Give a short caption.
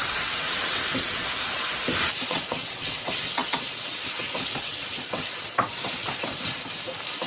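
Thin slices of beef frying in a hot wok: a steady sizzle, with frequent short scrapes and taps as a wooden spatula stirs and turns the meat against the pan.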